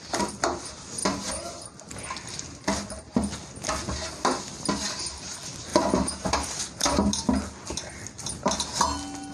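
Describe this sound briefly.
Hands kneading soft flour dough in a stainless steel plate: irregular squishing, pressing and knocking of the plate, with short pauses.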